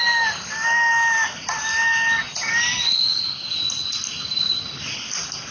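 An animal calling: four clear, slightly arched calls of even pitch, each just over half a second long, in the first three seconds. Then a thin, high steady tone holds for a couple of seconds, with a few faint clicks.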